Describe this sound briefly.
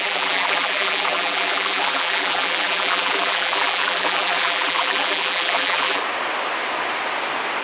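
Waterfall.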